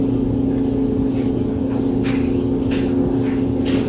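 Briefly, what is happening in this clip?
A steady electrical hum of several fixed tones, with many scattered short clicks and soft taps at irregular intervals.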